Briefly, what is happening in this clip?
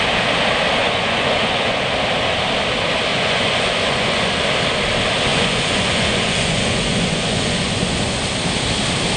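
Ocean surf breaking and washing in, a steady loud rush of white water.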